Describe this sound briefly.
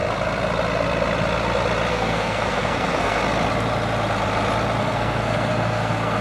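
John Deere 7810 tractor's six-cylinder diesel engine working steadily under load while pulling a reversible plough, growing louder as the tractor comes up close.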